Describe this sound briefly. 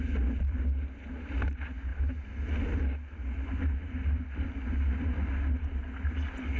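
Rushing water of a breaking wave and whitewater around a stand-up paddleboard, heard through a board-mounted camera with heavy wind buffeting on its microphone and scattered sharp splashes.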